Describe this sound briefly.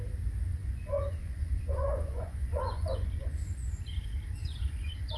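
Birds chirping.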